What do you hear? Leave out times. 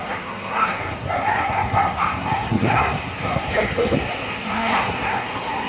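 A dog giving short yips and whines while play-fighting with a rooster, over a steady low hum.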